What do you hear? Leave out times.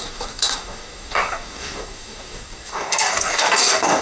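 Metal tools and small metal parts clinking and clattering as they are handled, in a series of irregular bursts, some with a brief metallic ring.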